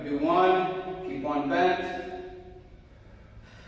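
A man's voice speaking for about two seconds, then near quiet.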